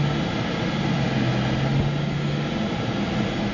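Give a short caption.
Inside a Jeep Wrangler's cabin while it crawls a dirt trail towing a teardrop trailer: the engine drones steadily over road and cabin noise.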